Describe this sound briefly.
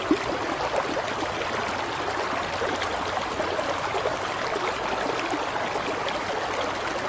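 Steady rushing noise like running water, even and unbroken, with a few faint ticks.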